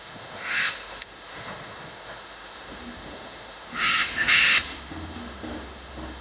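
A bird's harsh, raspy calls: one short call about half a second in, then two louder ones in quick succession about three and a half seconds in.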